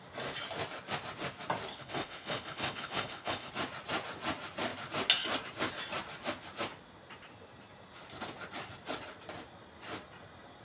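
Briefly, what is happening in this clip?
Red cabbage being shredded on a hand grater.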